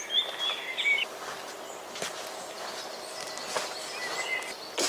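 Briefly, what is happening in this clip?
Axe (Gränsfors Bruk Vildmarksyxa) chopping wood.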